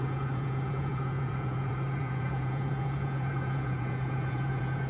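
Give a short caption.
Piper Meridian's turboprop cabin noise in flight: the Pratt & Whitney PT6A turbine and propeller give a steady loud drone with a strong constant low hum under a rushing noise, unchanging throughout.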